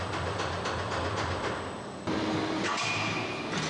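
Precast concrete plant machinery running with a steady rumbling noise. About two seconds in it changes to a steady machine hum, with a single clank near the three-second mark.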